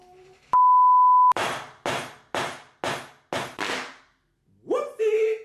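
A loud, steady, single-pitched censor bleep lasting under a second, followed by a run of six sharp smacks about half a second apart, each with a short fading tail.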